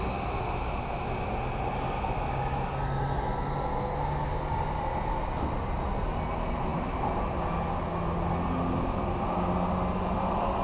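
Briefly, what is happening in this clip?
Yamanote Line electric commuter train heard from inside the car as it pulls away and gathers speed: the motor whine climbs slowly in pitch over a steady rumble of wheels on track.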